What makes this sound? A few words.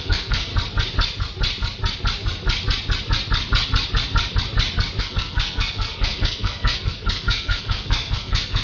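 engine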